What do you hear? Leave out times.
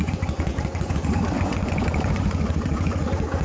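A Yamaha cruiser's V-twin engine running as the motorcycle is ridden slowly, heard from the rider's seat.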